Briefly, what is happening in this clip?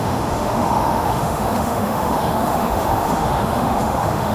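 Steady rush of flowing river water over rocky shallows, with faint, short high chirps scattered through it.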